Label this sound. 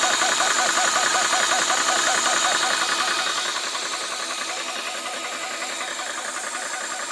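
air compressor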